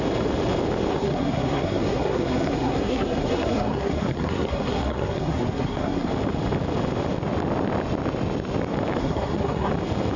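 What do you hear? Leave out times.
Steady rushing noise of air over a camera mounted on a Bixler electric foam RC plane in flight, mixed with the drone of its electric motor and propeller.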